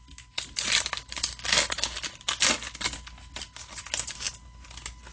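Yu-Gi-Oh booster pack's foil wrapper crinkling in irregular crackles as it is handled and torn open by hand.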